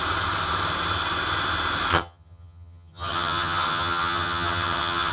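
Cordless drill spinning a wire cup brush against rusted motorcycle engine-mount brackets, scrubbing off the rust. It runs steadily, stops for about a second a little over one and a half seconds in, then starts again.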